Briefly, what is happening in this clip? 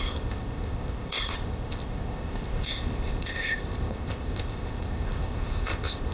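Metal fork and spoon clinking and scraping against a ceramic plate of rice while eating: a handful of separate sharp clinks.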